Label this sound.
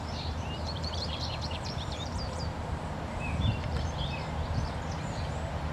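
songbird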